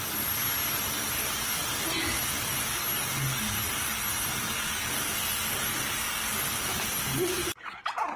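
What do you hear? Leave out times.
Steady loud rushing noise of a hair dryer blowing on a towel-wrapped pug puppy, with a few brief puppy whimpers.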